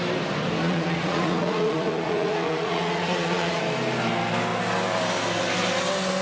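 Several dirt late-model race cars with V8 engines running at racing speed as they pass on the track. The overlapping engine notes rise and fall in pitch, with a lower engine note joining for a couple of seconds in the middle.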